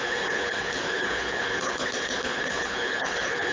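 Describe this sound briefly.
KitchenAid stand mixer running steadily as it kneads bread dough, with a constant motor whine.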